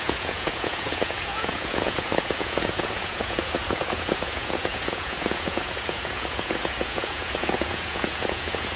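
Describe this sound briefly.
Steady rain falling on plants and wet stone. Many separate drops are heard close by.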